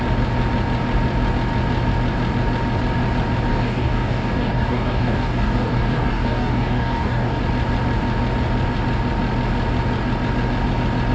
heater blowing 02
I recorded a heater. Could work for any sort of fan though.
ventilation, fan, heating, noise, blow, blower, vent, conditioning, blowing, heater, humming, hum, wind, industrial, mechanical, ac, machine, air, air-conditioning, ventilator